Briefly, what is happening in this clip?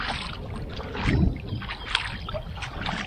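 Kayak paddle strokes.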